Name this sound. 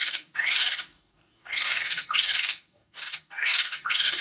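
laughingthrush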